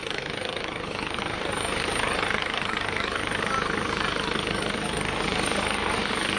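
AgustaWestland HH-139A (AW139) helicopter hovering: a steady, fast rotor beat over the noise of its twin turboshaft engines.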